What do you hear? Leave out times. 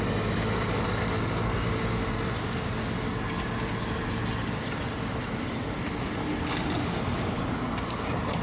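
City street traffic at an intersection: a steady background of passing motor vehicles.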